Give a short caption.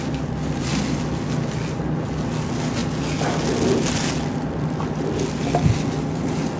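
Plastic-gloved hands pressing grated beetroot into a baking dish and spreading mayonnaise over it: soft squishing and crinkling over a low steady hum. Three short sharp clicks.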